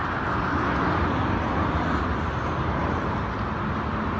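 Steady road traffic noise from a multi-lane road close by, with a low steady hum coming in near the end.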